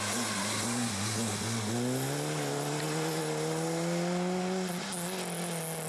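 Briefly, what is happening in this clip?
Peugeot 205 rally car's four-cylinder engine revving hard through a cone slalom. Its pitch falls sharply under braking and climbs again under acceleration several times.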